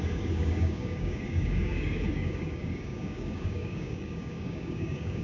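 Steady cabin noise of an Airbus airliner on its approach to land: constant engine and airflow noise heard from a window seat beside the wing, with a faint steady whine under it.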